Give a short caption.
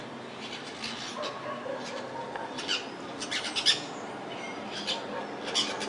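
Small green parrots giving short, sharp, high-pitched calls in scattered bursts.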